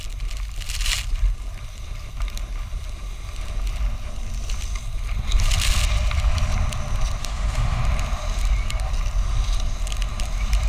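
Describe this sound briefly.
Snowboard sliding and carving down a snow slope: a steady rushing scrape of the base and edges on the snow, with wind rumbling on the microphone. A few sharper scrapes stand out.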